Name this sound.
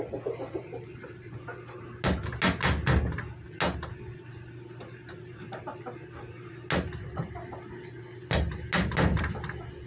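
chicken pecking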